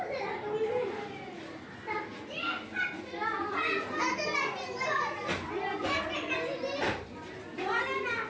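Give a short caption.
High-pitched voices talking and chattering, like children's.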